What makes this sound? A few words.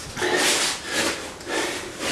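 breathing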